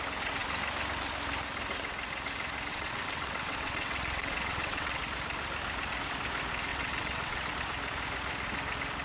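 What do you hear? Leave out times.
Fordson Dexta tractor's engine running steadily under load as it pulls a mounted plough through the soil.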